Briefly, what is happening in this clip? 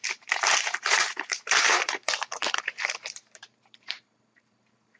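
Wrapper of a 2011-12 Panini Contenders hockey card pack being torn open and crinkled by hand.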